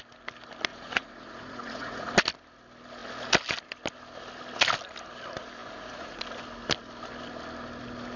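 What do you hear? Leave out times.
Ring 16 speedboat's engine humming steadily at speed under rushing water and spray, heard muffled through a waterproof camera case.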